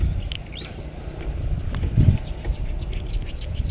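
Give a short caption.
Scattered short bird chirps over an uneven low rumble on the microphone.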